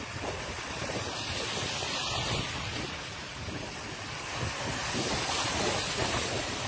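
Cars wading through deep flood water on a street, their tyres pushing and splashing the water in a steady sloshing rush, with wind buffeting the microphone. About six and a half seconds in it cuts to a quieter, even hiss.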